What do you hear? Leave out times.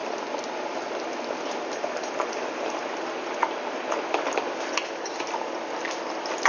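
Pot of chili simmering.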